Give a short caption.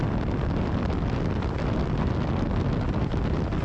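Steady wind rush on the microphone of a motorcycle ridden at a constant speed, with the BMW S1000XR's engine and tyre noise underneath, unchanging throughout.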